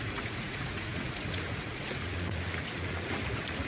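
Steady hiss of rain falling on wet ground and grass, with one faint tap about two and a half seconds in.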